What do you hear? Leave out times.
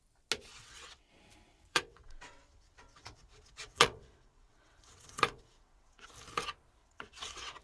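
Kitchen knife slicing raw top sirloin steak on a plate: a soft rasping as the blade saws through the meat, with sharp clicks each time the blade meets the plate, about eight in all.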